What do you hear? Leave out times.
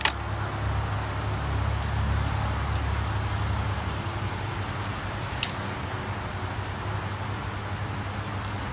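Steady high-pitched insect chorus.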